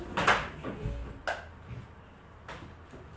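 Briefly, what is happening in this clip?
Small plastic child's chair knocking and scraping on the floor as it is moved into place.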